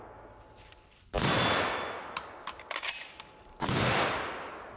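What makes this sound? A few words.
rifle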